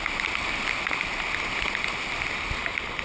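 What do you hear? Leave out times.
Steady rush of floodwater pouring across a road in heavy rain, with scattered sharp ticks of raindrops striking the camera.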